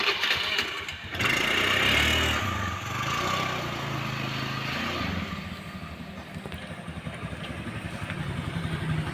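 A few clicks and knocks, then a Honda BeAT scooter's small single-cylinder engine starts about a second in, revs briefly and settles into a steady idle.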